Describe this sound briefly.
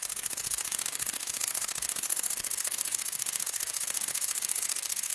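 Small brass model steam engine running fast.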